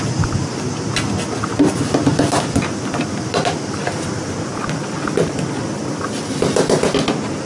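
Irregular light taps and scratches on a wooden tabletop from a hand playing with a Bengal cat's paws, in quick clusters of several clicks.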